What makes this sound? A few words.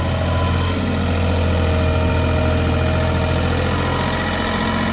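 tractor engine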